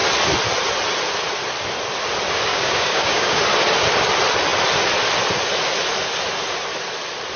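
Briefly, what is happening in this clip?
Surf washing on the shore and wind on the microphone.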